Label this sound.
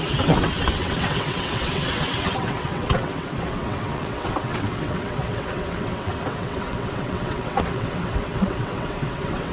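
hiss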